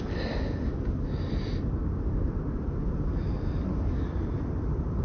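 Wind buffeting the microphone of a chest-mounted action camera, a steady low rumble.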